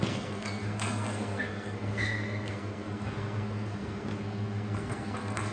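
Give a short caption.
Table tennis ball clicking on bats and table in rallies, with short breaks between points, over a steady low hum.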